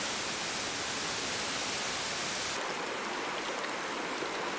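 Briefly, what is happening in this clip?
Steady rush of a waterfall cascading over rock ledges.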